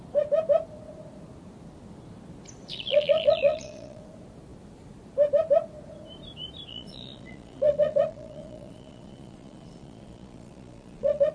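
Hoopoe singing, a phrase of three or four low notes repeated five times, about every two to three seconds. Other small birds chirp higher in between.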